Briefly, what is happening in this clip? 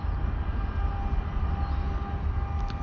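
A steady, uneven low rumble outdoors.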